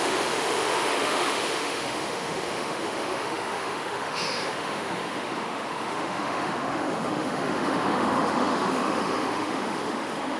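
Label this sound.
surf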